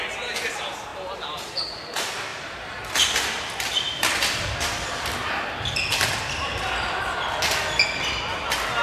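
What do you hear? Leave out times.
Badminton rackets hitting shuttlecocks, many sharp cracks from this and neighbouring courts, with sneakers squeaking on the wooden floor, echoing in a large hall. Voices chatter throughout.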